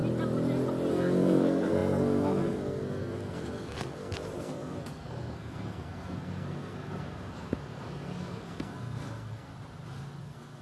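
A motor vehicle's engine running near the shop, loudest about one and a half seconds in and then slowly fading away.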